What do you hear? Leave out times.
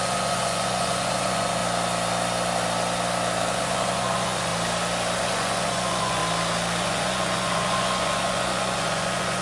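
Portable band sawmill's engine idling.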